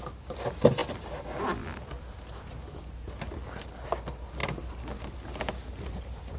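Handling noise from a rubber vacuum hose being worked onto a plastic fitting in an engine bay: scattered soft rubbing and small clicks, with one sharper click about half a second in, over a steady low hum.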